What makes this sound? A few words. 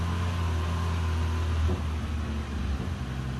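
car engine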